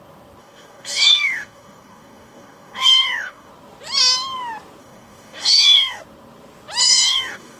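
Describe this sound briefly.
Very young kitten mewing over and over.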